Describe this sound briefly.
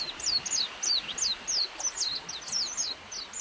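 White-eyes (pleci) singing: fast, high twittering runs of quick chirping notes, in several stretches that change abruptly from one to the next.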